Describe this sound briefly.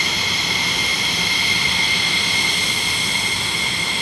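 Jet aircraft engines running steadily: an unchanging high turbine whine over a rumble, with no rise or fall in pitch.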